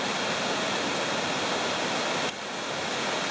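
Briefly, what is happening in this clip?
The South Umpqua River cascading over the sloping bedrock ledges of South Umpqua Falls: a steady, even rush of falling water.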